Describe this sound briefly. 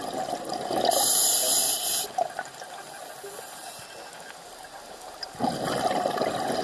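A scuba diver breathing through a regulator underwater.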